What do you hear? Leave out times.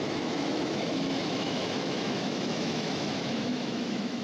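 Class 153 single-car diesel unit running through the station at speed. Its engine and wheels-on-rail noise swell as it approaches, stay loud as it passes.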